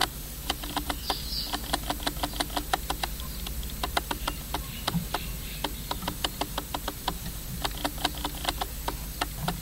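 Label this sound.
camera autofocus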